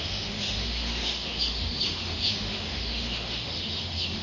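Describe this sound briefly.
A large brood of baby chicks peeping nonstop, many short high chirps overlapping, with a steady low rumble underneath.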